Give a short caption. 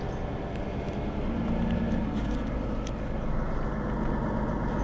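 Mercedes-Benz Citaro G C2 articulated bus's diesel engine idling steadily while the bus stands still, with a few short sharp clicks over it.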